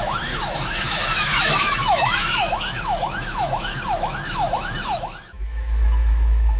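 Emergency vehicle siren on a fast wail, rising and falling about twice a second, which cuts off suddenly near the end. A steady low hum follows the cut.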